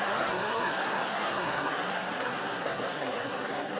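A large theatre audience laughing together in one loud, sustained wave that eases slightly near the end.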